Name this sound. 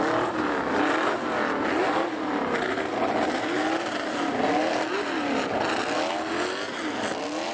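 race car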